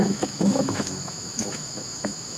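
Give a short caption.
Steady, high-pitched drone of insects in the forest, unbroken throughout.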